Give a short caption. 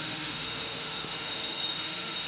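Restroom fixtures of an LIRR M7 railcar working over the car's steady hum.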